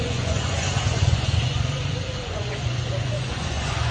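A motorcycle engine passing close by, a low rumble that is loudest in the first two seconds and then eases off, with voices faintly behind it.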